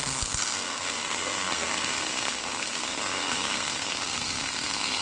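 Lincoln wire-feed (MIG) welder's arc laying a continuous bead on a steel driveshaft loop insert: a steady, unbroken arc hiss and crackle.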